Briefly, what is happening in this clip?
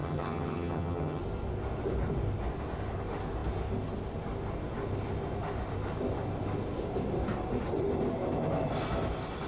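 Local electric train running on the rails, heard from the driver's cab, with a steady rumble of running noise.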